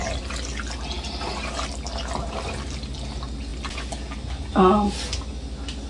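Wooden spoon stirring and folding sauced pasta in a stainless steel stockpot: faint wet squelching with a few light scrapes and knocks against the pot.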